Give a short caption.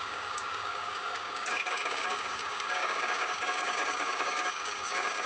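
Metallic clicks and clinks over a steady motor hum.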